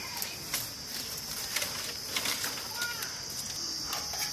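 A steady high insect drone with faint bird calls, and a few soft taps and scrapes as ground chili-ginger paste is gathered off a stone grinding slab by hand.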